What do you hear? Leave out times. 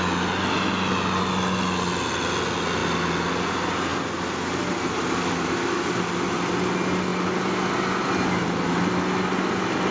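Kubota M6040SU tractor's diesel engine running steadily under load as it pulls a rotary tiller through deep, wet mud.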